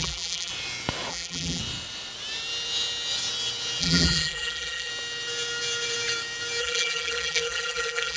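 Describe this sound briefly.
Small electric rotary tool (the drill used on the graphics card board) whining steadily.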